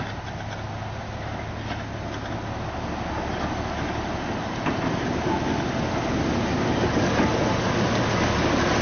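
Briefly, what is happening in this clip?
Andrew Barclay 0-4-0 diesel shunter's engine running steadily as it moves two goods wagons slowly past at close range, growing louder as it draws near.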